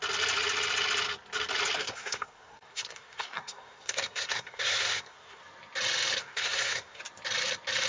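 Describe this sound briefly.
Bernina sewing machine stitching thin leather in repeated short runs, stopping and starting as the piece is turned around a curved seam.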